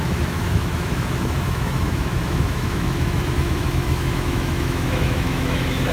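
Motorboat under way at speed: a steady engine drone over the rush of water churned up by the hull.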